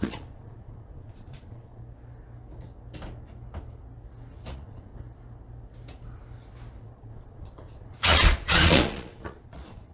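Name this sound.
cordless drill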